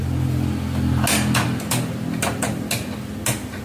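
Plastic parts of an opened Canon G3020 inkjet printer being handled and pressed into place: a run of sharp plastic clicks and knocks, irregularly spaced, starting about a second in. A low steady hum sits under the first half.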